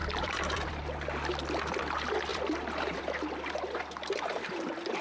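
Reservoir water lapping against shoreline rocks, with scattered small splashes and clicks. A low steady hum fades out about four and a half seconds in.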